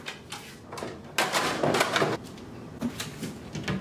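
Things being moved about on the shelves of an open kitchen cabinet: a string of knocks and clatter, loudest and densest about one and a half seconds in, with a few more knocks later.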